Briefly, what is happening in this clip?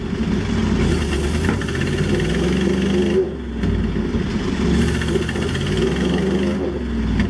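Engine revving in repeated surges.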